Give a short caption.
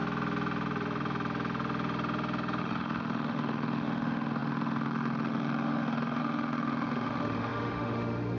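Engine of a Bomag BW 71 E-2 walk-behind single-drum roller running steadily as the roller is driven over loose soil to compact it.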